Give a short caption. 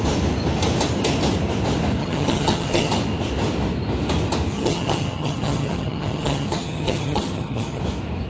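New York City subway train of R160 cars running into an elevated station and slowing. Its wheels clatter over the rail joints and fade as it brakes, leaving short steady motor whines at a few pitches.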